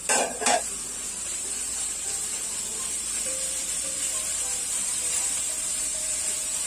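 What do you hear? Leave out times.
Raw ground pork sizzling in hot oil in a frying pan as it is pressed, broken up and stirred with a spatula, the meat just added to sauté with garlic and onion.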